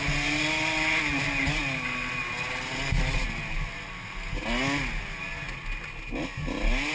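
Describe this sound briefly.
Dirt bike engine revving up and down through the throttle on a rough trail.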